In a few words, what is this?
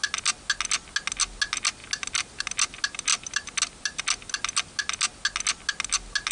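clock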